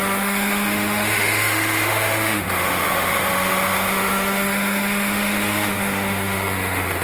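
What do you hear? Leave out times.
1968 Seeley Norton Commando's parallel-twin engine racing under hard acceleration, heard onboard.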